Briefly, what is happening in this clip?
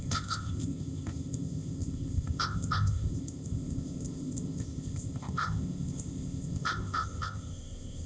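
Crows cawing in repeated bursts of quick calls, over a low steady rumble.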